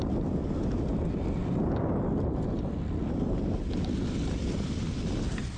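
Wind rushing over a chest-mounted GoPro's microphone as a BMX bike rolls across grass: a steady low rumble with a few light ticks.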